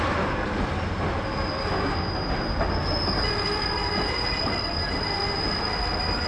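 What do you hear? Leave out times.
A freight train's container flat wagons rolling past, wheels rumbling and clattering on the rails.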